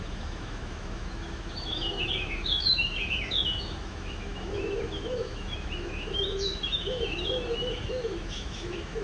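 Small songbird singing a quick run of high notes about two seconds in, then a softer run later. From about halfway, a dove coos low and repeatedly.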